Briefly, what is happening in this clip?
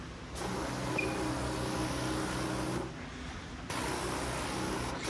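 Powered disinfectant sprayer misting.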